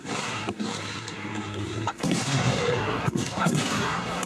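Scattered blank gunfire, single shots at irregular intervals. About two seconds in, a pyrotechnic battle-effect charge goes off with a heavier, deeper blast that hangs on for a while.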